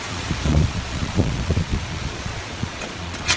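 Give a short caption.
Wind gusting over a phone microphone that is being carried about, with low rumbling buffets in three spells and rustling handling noise, plus a few sharp clicks in the later part.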